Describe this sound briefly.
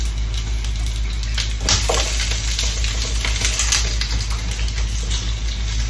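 Whole jalapeño and serrano chiles sizzling as they are dropped one by one into hot avocado oil in a pan, with clicks of kitchen tongs against the pan. The sizzle comes in swells as more chiles go into the oil.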